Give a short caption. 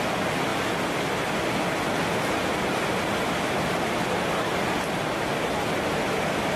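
A steady, even rushing hiss that does not change.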